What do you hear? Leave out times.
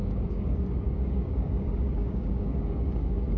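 Cabin noise of an Airbus A319 rolling out on the runway after landing, ground spoilers deployed: a loud, steady low rumble of wheels and airflow.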